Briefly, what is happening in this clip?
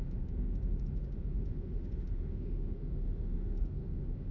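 Car driving, heard from inside the cabin.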